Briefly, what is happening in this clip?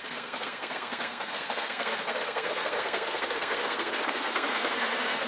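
Narrow-gauge 0-4-4-0 steam locomotive No 5 Hamra approaching.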